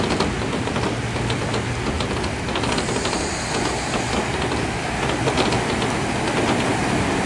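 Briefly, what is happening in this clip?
Steady rain and sloshing, splashing water as cars drive slowly through a flooded street.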